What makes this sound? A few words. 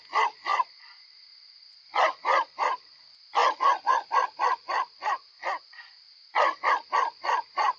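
dog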